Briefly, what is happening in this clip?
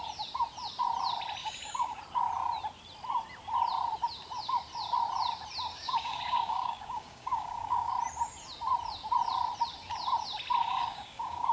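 Wild birds calling.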